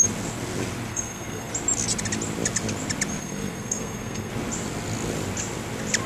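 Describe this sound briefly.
Ruby-throated hummingbirds making high, quick chip and chatter calls in scattered runs of rapid ticks, with a few sharper single chips standing out.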